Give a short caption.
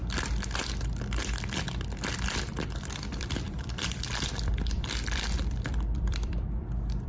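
Handmade paper squishy in a clear plastic bag being squeezed and handled: irregular crinkling and crackling of plastic and paper, in bursts with short pauses between squeezes.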